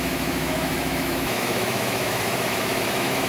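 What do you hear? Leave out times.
Large band sawmill running steadily as its blade saws lengthwise through a big trembesi (rain tree) log.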